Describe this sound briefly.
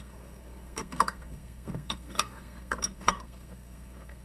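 Open-end wrench clinking against the piston retaining nuts and forged aluminium body of a four-valve refrigerant gauge manifold as the nuts are snugged down: irregular metallic clicks, some with a short ring.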